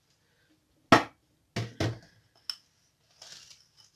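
A small ceramic bowl knocking sharply against a large wooden bowl, once hard about a second in and twice more soon after, as ground peanuts are tipped and tapped out of it, then a soft scrape of the peanut meal.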